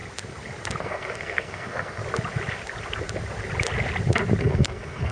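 Water splashing and sloshing against the hull of an outrigger canoe (va'a) as it is paddled, with irregular splashes from the paddle strokes, over a low rumble of wind on the microphone.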